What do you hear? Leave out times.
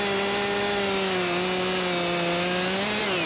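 Brand-new Stihl MS 261 C-M two-stroke chainsaw idling with three short throttle blips.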